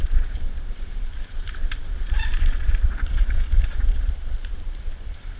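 Wind buffeting the microphone of a mountain bike-mounted action camera while riding dirt singletrack, with scattered rattles and clicks from the bike over the bumpy trail. A brief squeak sounds about two and a half seconds in.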